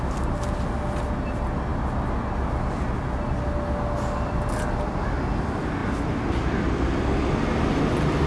Soundscapes > Urban
AMBSubn a morning feeding crows DPA6060st
Someone in my neighborhood feeds a large group of crows that hang out in a parking lot early in the morning, so I had them wear some mics as they did that as well as walking around the area feeding various other small groups of crows. This person is not a recordist so you can hear them doing things like throwing the food and so on. I have attempted to go with them to record, but the crows don't care for that so much. Recordist: MH Recorder: Lectrosonics SPDR Microphones: DPA 6060s worn on head
traffic, caw, ambience, life, crows, birds, outside, residential, field-recording, urban, city